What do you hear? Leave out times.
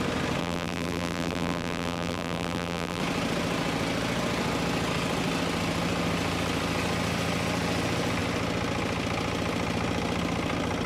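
Single-cylinder diesel engine running steadily, loud and close.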